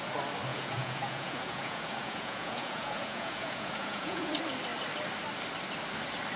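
Steady rushing noise of running water, with brief faint voices over it.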